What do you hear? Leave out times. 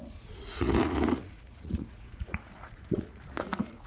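A person eating into a close microphone: short sharp clicks and crunches of biting and chewing.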